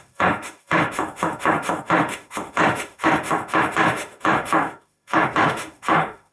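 Kitchen knife shredding a cabbage on a wooden chopping board: quick, even chops at about four a second, stopping about six seconds in.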